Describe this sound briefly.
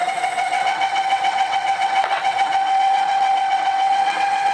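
Milling machine table power feed traversing the table.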